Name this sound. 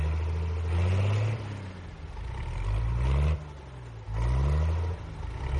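tractor engine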